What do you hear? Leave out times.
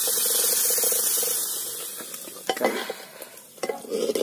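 Hot tempering of oil, onion and green chilli sizzling as the steel ladle it was fried in is plunged into a pot of spinach dal.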